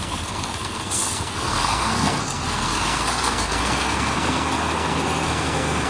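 FAW truck's diesel engine pulling hard under load up a steep hairpin, its exhaust smoking black, after a short hiss of air from the brakes about half a second in. The engine note rises and then holds steady and loud.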